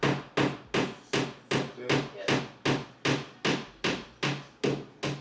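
Hammer blows on a nail in a wall, struck at a steady pace of about three a second, each a sharp knock with a short ring.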